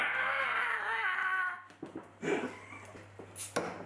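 A man's drawn-out strained whine lasting about two seconds, wavering in pitch, as he strains to prise the cap off a beer bottle. Shorter vocal noises follow, and a sharp click comes near the end.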